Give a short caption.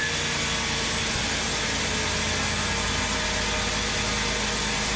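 Large sawmill band saw running and cutting through a big teak log, a loud, steady machine noise.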